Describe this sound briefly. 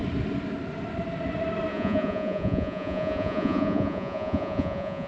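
Munich S-Bahn class 423 electric multiple unit running into a station: wheels rumbling on the rails while the electric drive whines.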